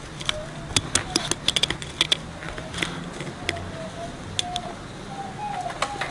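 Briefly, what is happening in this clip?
Handling noise picked up by a cheap mini DV camera's built-in microphone.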